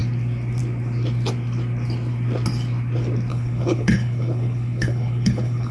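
Metal fork clinking and scraping against a bowl while picking up salad, with soft chewing between; the sharpest clink comes a little past three and a half seconds in, with a few lighter ones after. A steady low hum runs underneath.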